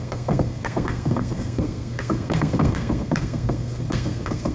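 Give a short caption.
Chalk writing on a blackboard.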